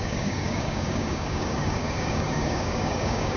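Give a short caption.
A long rake of LHB passenger coaches running past at speed: a steady rushing rumble of wheels on rail.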